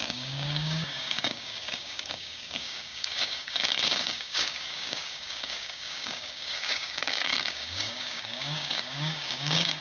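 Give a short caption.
Rustling and crinkling of grass and weeds being pulled by hand, with scattered sharp snaps.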